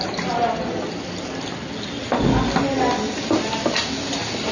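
Tableware at a meal: a few light knocks of a mug and cutlery against the table and plates, with soft, crackly eating noises between them.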